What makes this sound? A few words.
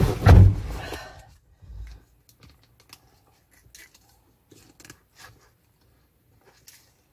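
car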